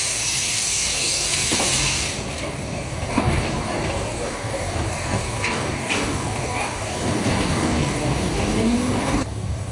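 Small steam tank locomotive venting steam with a loud, steady hiss that stops about two seconds in. Lower mixed sound follows, with a few sharp knocks and a short rising tone, and the sound drops off suddenly near the end.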